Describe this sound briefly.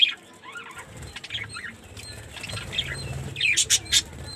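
A flock of budgerigars chirping and chattering, many short, high-pitched calls in busy bursts with quieter stretches between them.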